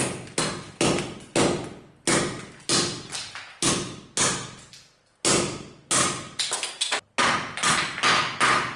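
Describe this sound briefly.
Hatchet chopping and splitting small wooden boards on a stump chopping block: a long run of sharp chops and splitting cracks.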